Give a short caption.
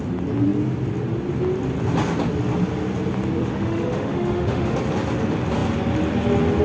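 Trolleybus traction motor whining as the vehicle pulls away, heard from inside the passenger cabin.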